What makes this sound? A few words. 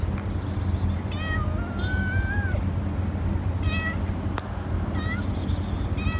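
cat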